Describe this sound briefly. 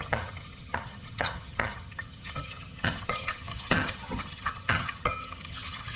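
Sliced onions sizzling in hot oil in an amber glass pot, stirred with a wooden spatula that knocks and scrapes against the glass in many sharp clicks.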